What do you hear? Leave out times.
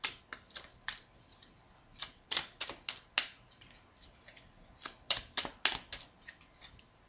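A deck of tiny oracle cards being shuffled by hand.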